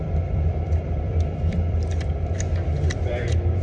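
Pass-through RJ45 crimp tool being squeezed down on a Cat6 plug: a run of short, sharp clicks from about one and a half seconds in as the tool closes, crimping the plug and shearing off the wire ends that stick out through its front. A steady low hum runs underneath.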